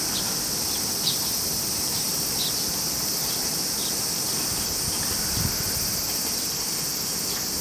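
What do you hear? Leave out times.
A steady, high-pitched chorus of summer insects.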